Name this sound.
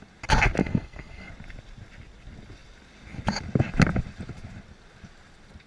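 waves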